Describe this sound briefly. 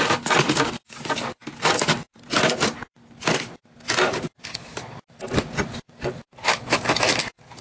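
Hands handling boxed snack packs and plastic bins while stocking a refrigerator drawer: more than a dozen short bursts of clattering handling noise, each cut off abruptly.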